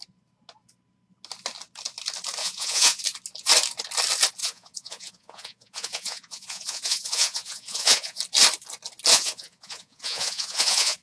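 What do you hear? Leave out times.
Foil wrapper of a trading-card pack being torn open and crinkled by hand.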